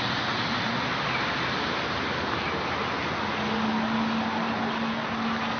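Steady wash of rain and fast-flowing floodwater. A low steady hum joins it about halfway through and fades near the end.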